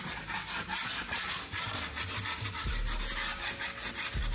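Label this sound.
paint scraping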